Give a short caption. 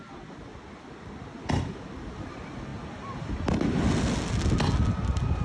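Aerial fireworks going off.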